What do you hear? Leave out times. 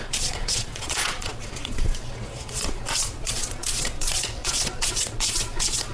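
Oracle card deck being shuffled by hand.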